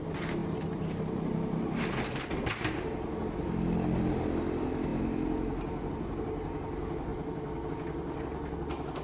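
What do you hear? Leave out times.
Honda CD70's small single-cylinder four-stroke engine running steadily.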